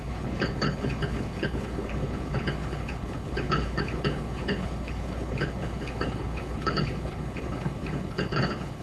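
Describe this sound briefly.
Scattered light clicks and taps of a fork against dishes and the cutting board as a slice of cheese is dredged in flour.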